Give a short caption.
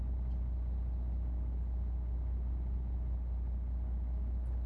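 Steady low drone of the cargo barge's engine running as the ship creeps forward.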